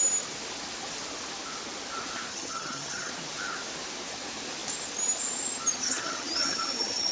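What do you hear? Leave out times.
Sri Lanka whistling thrush giving very high, thin whistled notes that step sharply down in pitch.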